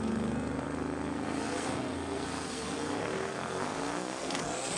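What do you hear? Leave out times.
Drag-race pickup truck's engine rumbling low.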